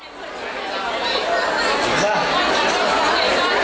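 Indistinct chatter of many people talking at once, fading in from silence at the start.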